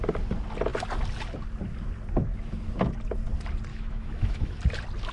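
Wind buffeting the microphone over choppy water slapping against a kayak hull, with a few short knocks and a faint steady low hum.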